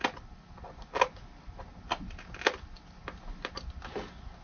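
Welt stitches on a Goodyear-welted shoe being cut open with a small hand tool: irregular sharp clicks and snaps as the thread gives way, the loudest about a second and about two and a half seconds in.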